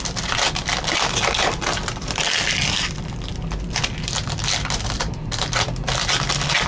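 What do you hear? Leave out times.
Sports card packs being opened and the cards handled: wrappers crinkling and tearing, and cards sliding and shuffling, in a string of short rustling bursts.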